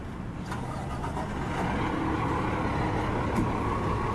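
Street traffic with a car's engine running and growing louder as it draws near.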